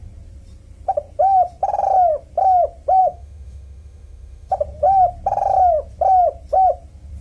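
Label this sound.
dove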